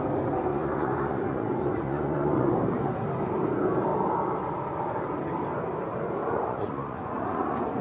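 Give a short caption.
An F-15J fighter's twin turbofan engines make a steady rushing jet noise as it flies past.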